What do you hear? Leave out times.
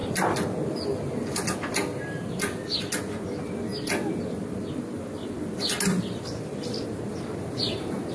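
Ratchet strap being cranked to draw a tractor's engine and transmission halves apart.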